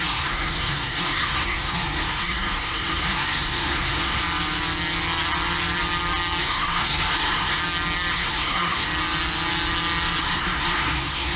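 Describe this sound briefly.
DJI Matrice 100 quadcopter hovering, its four rotors giving a steady, many-toned buzz.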